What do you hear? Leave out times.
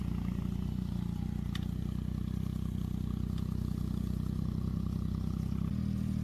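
Buggy car's engine running steadily close by.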